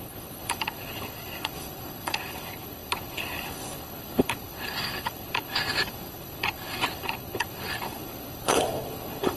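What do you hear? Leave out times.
Small hobby bottles and tools being handled on a workbench.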